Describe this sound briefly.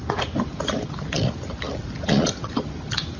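A dog licking and biting at a frozen ice pop: faint, irregular wet smacks and crunchy clicks.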